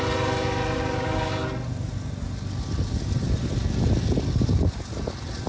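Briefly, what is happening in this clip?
Union Pacific freight locomotives sounding a multi-note air horn in three blasts, long, short, long.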